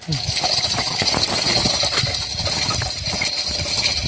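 Manual chain block on a tripod rattling with rapid, steady metallic clicks as its chain pays out, lowering a submersible pump into a borewell.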